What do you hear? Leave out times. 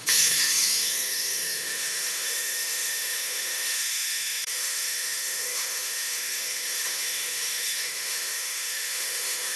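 Industrial table saw ripping a weathered reclaimed timber lengthwise, the blade running steadily through the wood.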